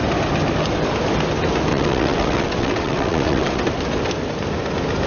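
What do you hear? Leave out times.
Belt-driven threshing machine running.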